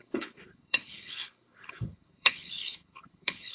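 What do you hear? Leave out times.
Chef's knife blade being stroked across a wet 6,000-grit whetstone coated in a polishing paste, under light pressure.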